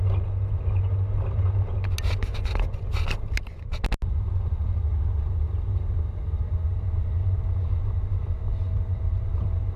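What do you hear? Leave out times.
Off-road vehicle driving up a gravel forest track, heard from inside the cabin: a steady low rumble of engine and tyres on loose stones.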